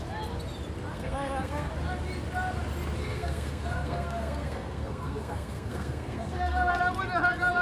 Soundscapes > Urban
Feria Avenida Argentina Valparaiso
Soundscape. We can hear street vendors and people chatting in a market. Some truck engine sounds on the back. Recorden in Feria Avenida Argentina, Valparaiso, Chile.
field, south, market, Chile, Valparaiso, recording, america